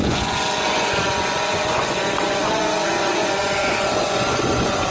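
Small quadcopter drone hovering and manoeuvring close by. Its propellers give a steady buzzing whine of several pitches that slide up and down as it moves.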